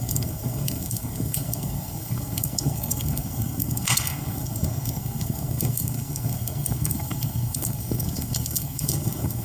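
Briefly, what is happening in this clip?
Wood logs burning in a fireplace.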